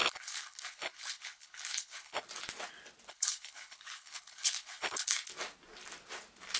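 Clear slime studded with beads being squished and worked in the hands, giving a run of sharp, irregular clicks, about two a second.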